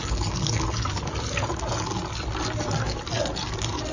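Water pouring in a steady thin stream onto moist soil substrate in a glass vivarium: a heavy soaking of the bioactive soil until water pools on the surface.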